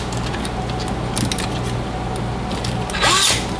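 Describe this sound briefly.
Electric screwdriver driving the small screws into the base of a quadcopter brushless motor, in four short runs. Each run rises to a steady whine, and the third is the briefest.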